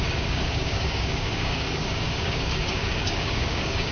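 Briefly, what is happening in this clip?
Ashok Leyland 180 hp bus engine running while the bus drives, heard from inside the cabin.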